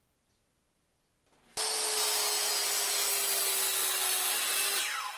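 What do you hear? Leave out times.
A knock as the plywood saw guide is set down on the board.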